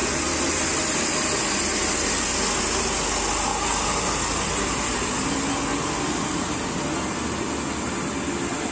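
Mercedes-Benz coach's diesel engine running as the bus pulls away, a loud steady drone that falls off right at the end.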